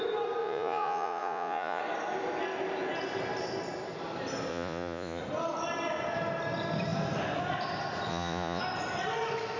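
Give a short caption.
Sound of futsal play on a wooden indoor court: the ball kicked and bouncing, with players shouting, echoing in a large hall.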